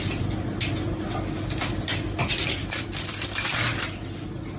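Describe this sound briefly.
Aluminium foil crinkling and rustling in irregular crackly bursts as a cat paws at it.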